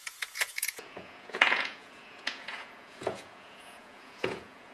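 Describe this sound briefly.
Metal screws and clips clinking and the plastic housing of a BMW E30 heater box clicking and knocking as it is taken apart with a screwdriver.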